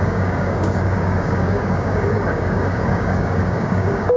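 Steady cabin noise of a Boeing 757-200 taxiing, the idling jet engines heard from inside the cabin as a constant hum. Near the end the background noise cuts out and a short steady tone sounds.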